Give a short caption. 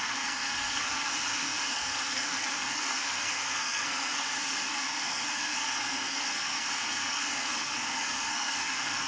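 Food processor motor running steadily.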